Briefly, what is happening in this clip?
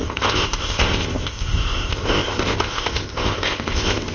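Mountain bike riding a rough downhill trail: the tyres and frame rattle and clatter over stones in quick irregular knocks, with a steady rumble of wind on the microphone.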